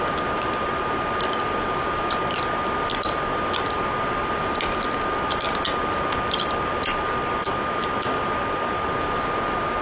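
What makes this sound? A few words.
mouth sounds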